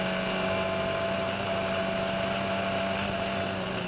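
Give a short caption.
Onboard sound of a Formula Ford 1600's Ford Kent 1.6-litre four-cylinder engine running hard at racing revs.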